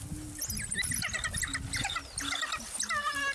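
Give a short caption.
A pack of African wild dogs twittering.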